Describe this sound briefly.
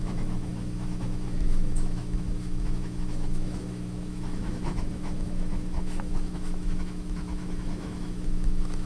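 TWSBI Diamond 580 fountain pen with a steel medium nib writing on paper: light scratching of the nib as a line of handwriting is put down. A steady low hum runs underneath.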